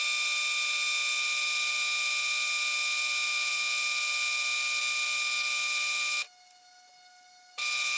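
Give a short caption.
Sandpaper pressed against an acrylic pen blank spinning on a Delta benchtop lathe gives a loud, steady hissing whine. It comes in four spells.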